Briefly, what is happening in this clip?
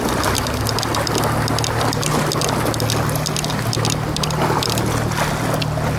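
Sea water lapping and splashing at the shore, with small crackling splashes throughout.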